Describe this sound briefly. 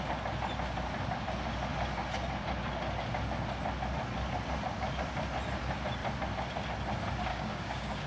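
Shantui DH17C2 bulldozer's diesel engine running steadily with a rapid, even clatter.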